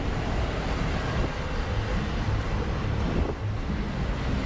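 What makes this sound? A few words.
traffic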